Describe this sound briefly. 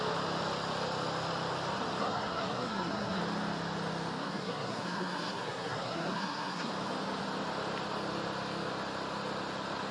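Small engine running steadily, driving the pump that feeds a long spray hose for weed and pest spraying.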